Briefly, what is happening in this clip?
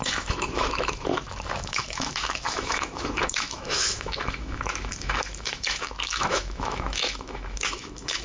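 Close-up crunching bites and chewing of crispy seasoned fried chicken, a dense run of sharp crackles from the breading.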